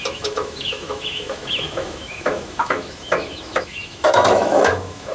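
Metal handling noise as a powder-coated steel smoker leg is fitted against the grill's stainless body: light knocks and clicks, then a louder scraping clatter about four seconds in. Faint bird chirps can be heard behind it.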